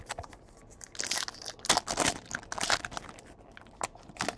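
A foil trading-card pack wrapper being torn open and crinkled in the hands: a dense run of sharp crinkles and tearing rustles, heaviest from about a second in to about three seconds in, with a few lighter crinkles near the end.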